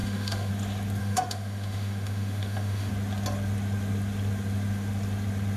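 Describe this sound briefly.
Chips frying in a pan of oil, sizzling, with a few light clicks of a metal spatula and spoon against the pan as they are lifted out, over a steady low hum.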